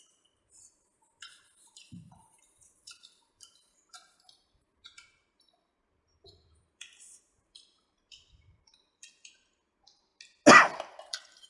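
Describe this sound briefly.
Close-up eating sounds at a table: scattered small mouth clicks, chewing and smacking, and light clinks of cutlery.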